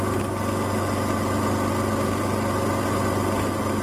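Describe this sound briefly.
Honda CB500X's parallel-twin engine running as the motorcycle cruises along a road, over a steady rush of wind and road noise.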